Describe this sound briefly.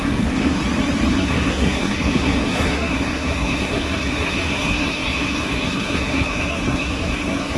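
Siemens Class 700 electric multiple unit pulling away from a station platform, its traction motors' whine rising in pitch as it gathers speed over the wheel and running noise.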